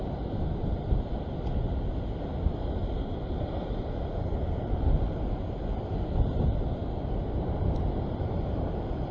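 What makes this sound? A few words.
ocean surf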